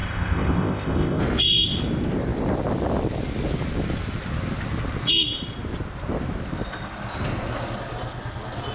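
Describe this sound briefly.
Motorcycle engine running steadily with wind and road noise as it rides.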